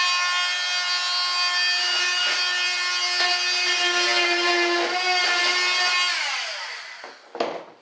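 A high-speed power cutter trimming cured fiberglass: a steady high-pitched whine with many overtones. About six seconds in it is switched off, and its pitch falls as it winds down, followed by a single sharp knock.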